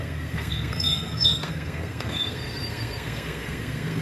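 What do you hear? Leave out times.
A steady low mechanical rumble, like a nearby engine running.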